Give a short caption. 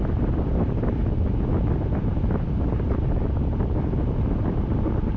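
Steady heavy rain: a dense, even rush with faint patter of drops through it.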